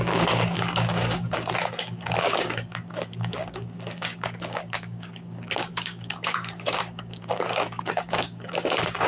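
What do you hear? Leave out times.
Plastic snack bags crinkling and rustling in irregular bursts as they are handled and opened.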